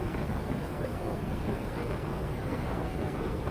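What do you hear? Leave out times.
Harley-Davidson Sportster 883's air-cooled V-twin engine running steadily on the move, mixed with constant wind rush over a helmet-mounted camera's microphone. The sound stays even throughout, with no shifts or revving.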